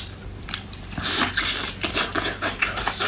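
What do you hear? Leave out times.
Gloved hands tearing apart hot cooked shellfish, with small cracks and crackles of shell and flesh.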